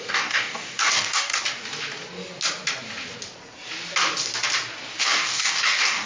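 Wooden carrom striker and coins clacking: sharp clicks as the pieces knock into each other and the board's frame, in several short clusters.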